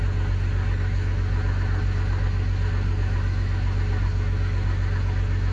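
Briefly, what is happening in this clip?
Warm 12-valve Cummins 5.9 L inline-six diesel idling steadily.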